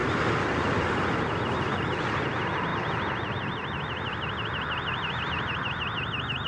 Recorriendo el Camino de Hueso, desde los límites rurales de Mercedes hasta la Ruta Nacional 5
Buenos Aires, Argentina, 17 June 2018